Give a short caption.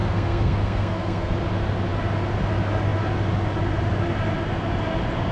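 Hydroelectric power station running: a steady, loud machine hum with a strong low drone and fainter higher tones over an even broad noise.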